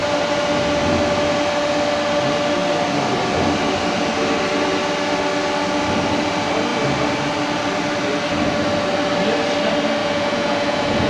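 Steady machine whir and hum with a few steady whining tones, from a powered-up Makino EU64 wire EDM machine: its cooling fans and drives running.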